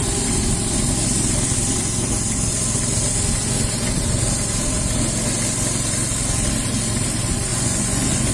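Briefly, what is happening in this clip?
Walk-behind spray road-marking machine running steadily: a small engine's rumble and hum under a loud, constant hiss of water-based paint spraying from its twin nozzles as it lays a double line.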